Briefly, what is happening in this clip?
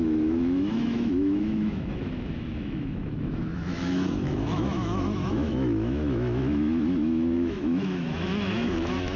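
MX2-class motocross bike engine revving hard, its pitch rising and falling over and over as the throttle is opened and shut, with short dips when it backs off.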